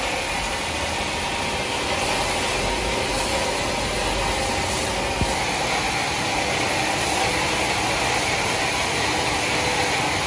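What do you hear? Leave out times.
Large horizontal band sawmill running steadily as its blade cuts a slab lengthwise off a huge log.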